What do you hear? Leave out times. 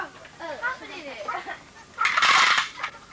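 Indistinct voices of people talking off-microphone.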